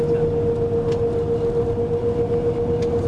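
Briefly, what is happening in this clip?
Cabin noise of a moving road vehicle: steady engine and road rumble with a constant hum over it, heard from inside.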